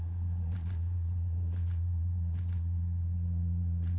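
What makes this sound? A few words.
boat engine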